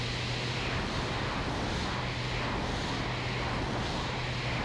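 Extra 300L aerobatic plane in flight: the engine and propeller drone steadily with a low hum under loud rushing airflow noise.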